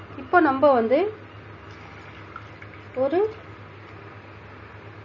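A woman's voice speaking in two short phrases over steady low room noise with a faint hum.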